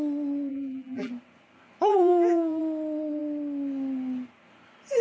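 Basset hound howling in long calls that each slide slowly down in pitch: one fading out about one and a half seconds in, another from about two seconds in, and a third starting near the end.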